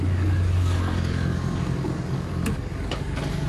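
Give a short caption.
Passing road vehicles, motorcycles among them.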